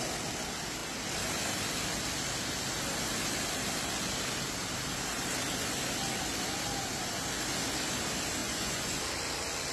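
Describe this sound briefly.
Jute-mill machinery running.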